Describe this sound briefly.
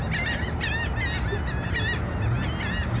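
A large flock of birds calling nonstop, many short, overlapping, squawking calls at once, over a steady low rumble.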